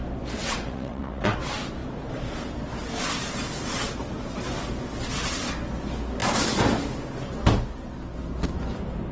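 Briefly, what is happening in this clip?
Pizza-kitchen work sounds.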